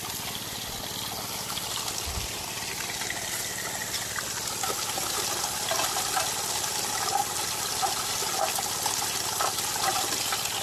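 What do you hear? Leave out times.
Water rushing through a Gold Fox trommel's turning barrel. Gravel and rocks click and rattle as they tumble inside.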